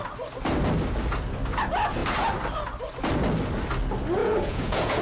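Loud, overloaded banging and rumbling in a van's metal cargo area as people, a folding chair and plates of food are thrown against the walls while it drives, with yelling mixed in.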